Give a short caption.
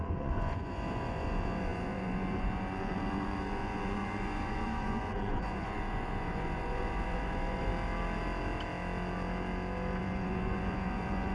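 Porsche 944 Spec race car's four-cylinder engine running hard at race pace, its pitch slowly rising and falling.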